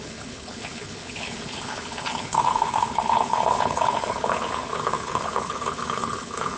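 Hot water poured from a metal pot into a ceramic mug over a tea bag, a steady pour starting about two and a half seconds in and lasting about four seconds.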